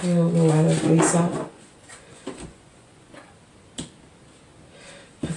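A voice held on one steady pitch for about a second and a half, then light clicks and one sharp tap about three and a half seconds in as tarot card decks are handled and set down on a wooden desk.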